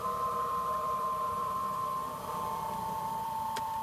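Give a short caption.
Krantz 120 cm extractor running on a test run: a steady machine whine with lower hum over a noisy background.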